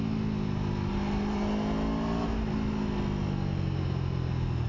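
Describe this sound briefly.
Aprilia Tuono V4 1100 RR's V4 engine heard from on the bike: running steadily at low revs.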